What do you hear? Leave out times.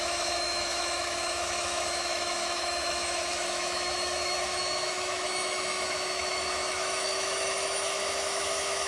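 Miyako HM-320 electric hand mixer running on speed 1, its motor giving a steady whine as the wire beaters whisk raw eggs in a bowl.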